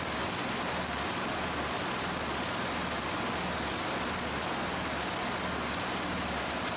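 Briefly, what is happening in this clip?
A small single-cylinder gas engine running steadily at a constant speed.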